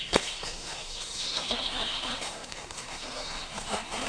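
Gear being handled and stuffed back into a rucksack: rustling with several sharp knocks, the loudest just after the start. A bird trills rapidly in the background, once fading just after the start and again about one and a half seconds in.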